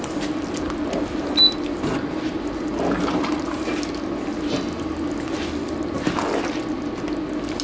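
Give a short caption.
A wooden spatula stirring thick, creamy stroganoff sauce in a cast-iron Dutch oven: soft wet squelching and scraping against the pot.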